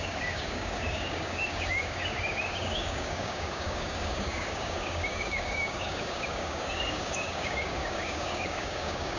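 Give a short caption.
Outdoor ambience: a steady background hiss with birds chirping faintly throughout in short, repeated call notes.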